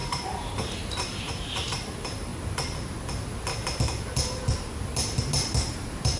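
Baby monkey sucking at a milk bottle's teat: soft irregular clicks, sparse at first, then louder and more frequent from about halfway in, several a second.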